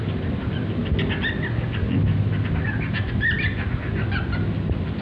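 Cockatiel singing: a string of short chirps and whistled notes, busiest in the middle, over a low steady hum.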